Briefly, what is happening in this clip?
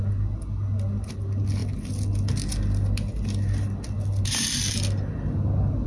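Small round beads clicking and rustling faintly as crystal beading thread is worked through them.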